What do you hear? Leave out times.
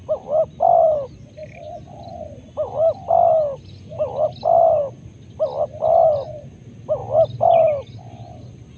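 Spotted dove cooing.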